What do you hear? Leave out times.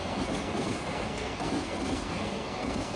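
JR Freight EF210 electric locomotive and its long train of container wagons passing at speed: a loud, steady rumble of wheels on rail with a regular clickety-clack from the wheelsets over the rail joints.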